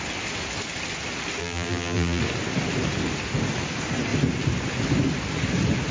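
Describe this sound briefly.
Heavy rain pouring onto a flooded street, a steady hiss.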